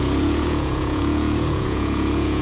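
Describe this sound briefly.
Dirt bike engine running while being ridden, its pitch rising and falling with the throttle.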